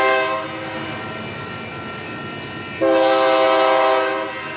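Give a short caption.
Union Pacific 6655 locomotive's multi-note air horn blowing a long series of blasts, some long and some short, the warning for a road crossing. Between blasts the train's rumble and wheel clatter on the rails are heard.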